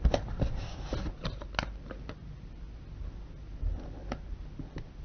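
Light paper handling: scattered soft clicks and rustles as fingers place and press a paper sticker onto a notebook page, busiest in the first two seconds and sparse after.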